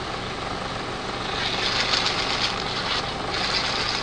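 A light-up ball toy twisted and spun on its stretchy cord, giving a rough, rattling hiss that starts about one and a half seconds in, over a steady low hum.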